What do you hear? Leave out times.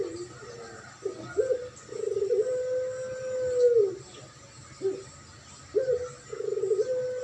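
Barbary dove (puter) of the pelung type cooing, in the 'gugluk' style.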